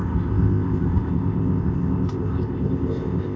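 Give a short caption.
Steady low rumble inside the cabin of a Boeing 737 MAX 8 taxiing to the gate, from its idling CFM LEAP-1B engines and cabin air, with a faint steady hum.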